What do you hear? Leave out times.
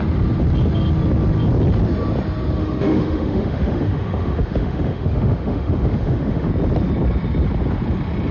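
Loud, steady low rumble of wind buffeting the microphone mixed with traffic passing on a road bridge.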